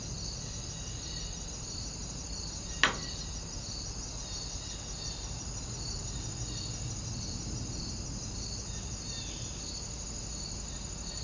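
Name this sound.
camera noise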